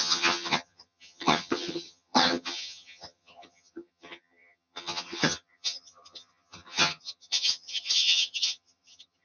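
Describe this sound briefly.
Steel kitchen utensils (ladles, skimmer, spatulas) clinking and clattering against each other and a plastic utensil holder as they are picked up and set in one after another.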